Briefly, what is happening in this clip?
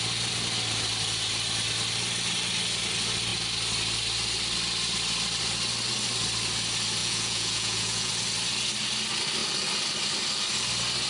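Walk-behind road saw cutting pavement: its engine runs steadily under a loud, high cutting whine from the blade in the road.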